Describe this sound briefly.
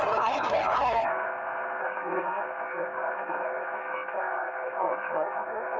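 A man's voice close to the microphone.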